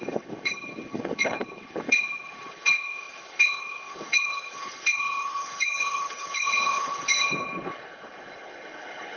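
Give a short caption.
NJ Transit push-pull passenger train running through the station.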